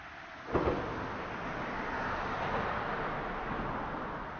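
Wind buffeting the microphone: a sudden rush of rumbling noise about half a second in that carries on unevenly.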